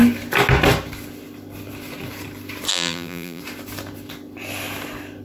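A cluster of knocks about half a second in and one sharp click about two and a half seconds in, over a steady low hum; the end of a held voice sound at the very start.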